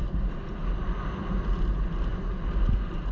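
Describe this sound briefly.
Wind buffeting the microphone and mountain bike tyres rolling over a gravel track on a descent, a steady rushing noise throughout. There is one sharp click late on.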